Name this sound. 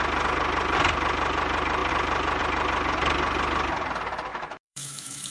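water stream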